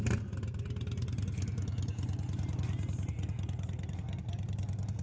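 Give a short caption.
Custom big-wheel bagger motorcycle engine running as it is ridden in slow turns.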